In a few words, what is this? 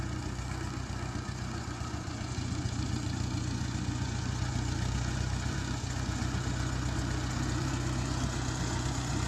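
tractor engine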